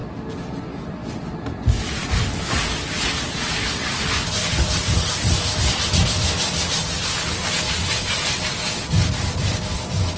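Steady rubbing noise, like something being scrubbed or sanded, starting about one and a half seconds in and stopping near the end, with a few soft low knocks.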